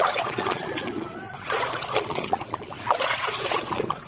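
Muddy water sloshing and splashing in a basin as a hand scrubs a toy vehicle under the surface, in a run of irregular swishes.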